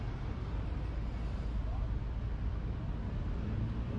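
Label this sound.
traffic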